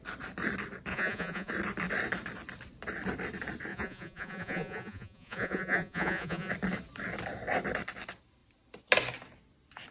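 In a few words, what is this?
paintbrush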